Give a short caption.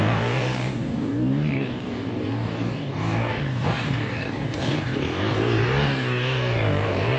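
Enduro dirt-bike engines revving, the pitch rising and falling again and again as they accelerate and shift gears.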